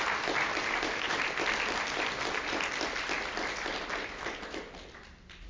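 Audience applauding: dense clapping that thins and dies away near the end.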